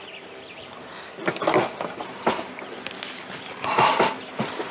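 Adjustable wrench clicking and knocking against the metal fittings of a propane solenoid as it is fitted into the gas line: a few sharp knocks, the loudest about one and a half seconds in, and a short cluster around four seconds in.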